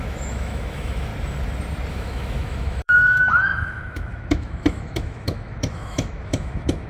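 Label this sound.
fire truck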